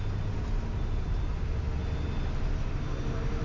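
A bus's engine and road noise heard from inside the driver's cabin while it is under way: a steady low rumble with a faint engine hum.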